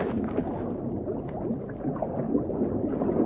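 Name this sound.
water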